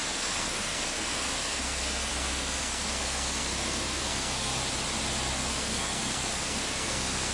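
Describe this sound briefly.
Steady rush of a waterfall pouring out beneath an old watermill and tumbling over a small weir.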